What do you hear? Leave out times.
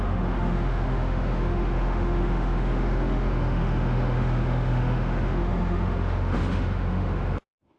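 Bobcat skid-steer loader's engine running steadily while the loader drives and turns, heard from the operator's seat.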